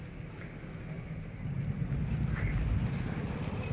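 Wind buffeting a smartphone microphone: a choppy low rumble that grows stronger about halfway through.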